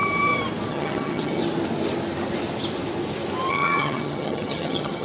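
Macaque coo calls: a short, flat, high call at the start and an arched one that rises and falls about three and a half seconds in, each with clear overtones, over steady background noise.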